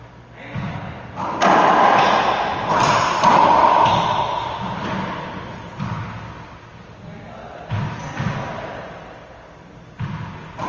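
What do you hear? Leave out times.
Racquetball rally: repeated sharp smacks of racquets hitting the ball and the ball striking the court walls and floor, each ringing with echo in the enclosed court.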